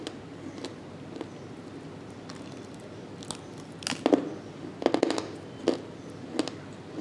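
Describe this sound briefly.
Chunks of multani mitti (Fuller's earth clay) being bitten and chewed.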